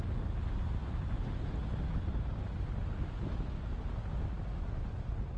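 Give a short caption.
Steady wind noise on an action camera's microphone mounted on a moving vehicle, a deep, even noise with no distinct tones or knocks.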